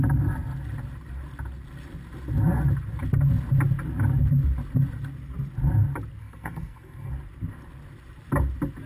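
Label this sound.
sailboat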